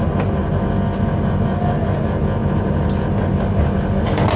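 A steady mechanical hum, with a brief noise near the end.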